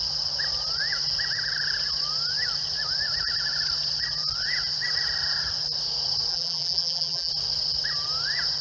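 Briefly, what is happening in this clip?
Night chorus of insects, a steady high-pitched shrilling. About half a dozen times an unseen animal calls over it with a few rising whistled notes that run into a quick trill.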